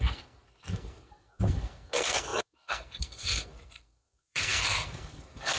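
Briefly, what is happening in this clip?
A machete chopping and snapping dry branches in undergrowth, with the crackle and rustle of dry leaves and twigs being broken and trampled. Irregular sharp cracks and rustling come in clusters.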